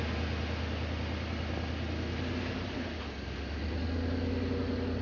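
Motor vehicle engine running with a steady low drone, easing slightly about three seconds in and picking up again a second later.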